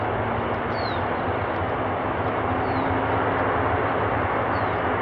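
Boeing 747-400 jet engines heard from a distance as the airliner lands and rolls out, a steady even rushing noise with a low hum beneath. A few short, high, falling chirps sound over it every second or two.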